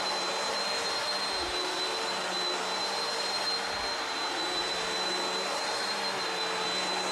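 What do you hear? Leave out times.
Bissell CleanView Swivel Pet upright vacuum running continuously, a steady motor whine and hum.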